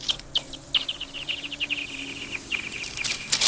Hrušovský rybník, Brandýs nad Labem-Stará Boleslav, Czechia - Stones on the ice and the motorcycle
Very thin ice on the lake and the motorcycle in distant landscape